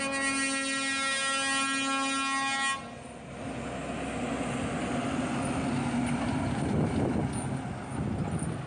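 Heavy-haul truck's air horn sounding one steady note for about three seconds, then the diesel tractor unit running as it hauls its heavily loaded low-loader trailer past, growing louder to a peak about six and a half seconds in before easing off.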